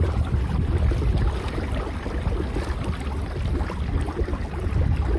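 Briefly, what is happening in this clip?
Water lapping and splashing against a moving kayak's hull.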